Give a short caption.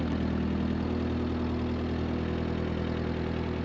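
Ford 8N tractor's four-cylinder flathead engine running steadily at a slow idle.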